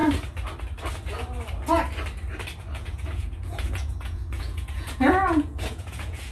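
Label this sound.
dog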